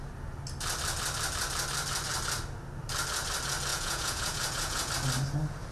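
Camera shutters firing in rapid continuous bursts: two long runs of fast clicking, the first starting about half a second in and a brief gap near the middle.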